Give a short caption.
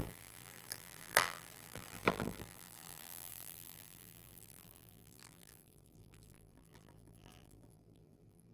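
Onion rings sizzling in a sauce in a frying pan.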